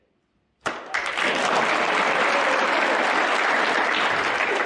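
A brief sharp click about a third of half a second in, as the snooker shot is struck. About a second later the audience starts applauding the potted red and keeps going until the referee's call.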